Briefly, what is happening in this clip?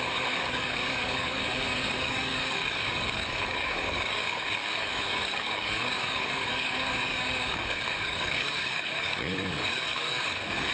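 Open-class 500cc racing engine held at high revs during a dirt-track race, heard from the driver's seat. The engine note eases off and climbs again through the turns.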